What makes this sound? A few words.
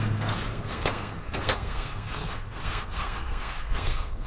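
scrub brush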